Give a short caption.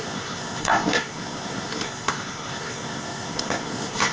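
About six sharp, separate clicks, some in close pairs, from hands working at the burner of a model Stirling engine.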